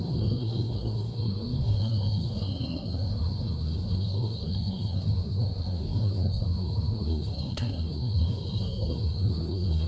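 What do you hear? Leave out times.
Night ambience: a steady low rumble under a continuous high-pitched insect trill.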